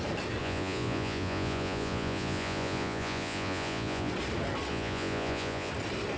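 Freight cars rolling past close by: steel wheels running on the rail in a steady, even rumble of wheel and rail noise.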